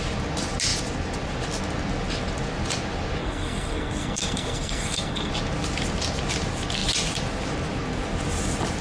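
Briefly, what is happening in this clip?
Paper pull-tab seal strips being torn off an iPad Pro's cardboard box.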